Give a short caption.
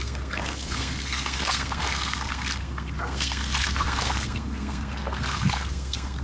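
Bare feet squelching and splashing through shallow muddy water and grass, as irregular wet splashes over a steady low hum.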